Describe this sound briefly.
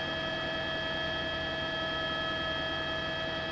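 Steady, faint hum made of several fixed tones in a news helicopter's intercom audio.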